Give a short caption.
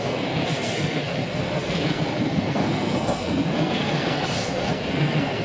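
GM diesel locomotive 64-1019-0's multi-tone horn sounding.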